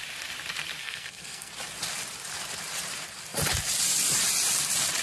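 Steady rain hissing down on forest foliage and plastic rain ponchos. About three and a half seconds in, a loud close rustling and rumbling on the microphone takes over.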